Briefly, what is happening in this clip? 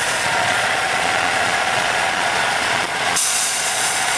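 Track tamper machine running, a steady engine and hydraulic whine.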